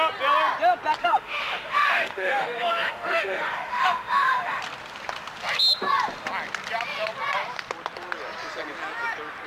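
Several voices call out, unintelligibly, during a youth football play. About five seconds in there is one short, sharp, high blast that fits a referee's whistle ending the play. After it comes a quick run of sharp clicks and knocks.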